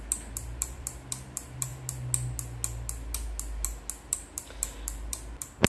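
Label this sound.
relay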